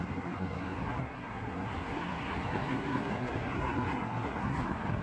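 Steady rushing ride noise from a moving scooter: wind on the microphone and wheels rolling on the pavement, a dense low rumble with no clear engine note.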